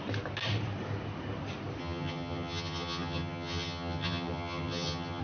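A knife cutting a peeled raw green mango into chunks over a plate: faint scattered clicks and taps of the blade and the pieces, the loudest about half a second in.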